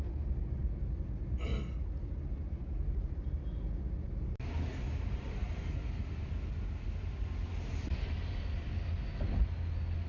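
Cabin noise of a Suzuki car driving on the highway: a steady low engine and road rumble. A short burst of sound comes about a second in, and a brighter rushing hiss of the road joins from about four to eight seconds in.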